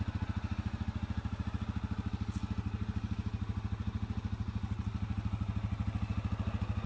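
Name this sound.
ATV engine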